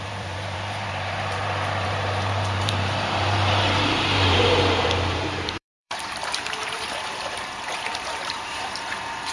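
Low engine hum of a passing motor vehicle, swelling to its loudest about three and a half to four and a half seconds in and fading. After a short break, gentle water slapping and small splashes as a dog swims in the pool.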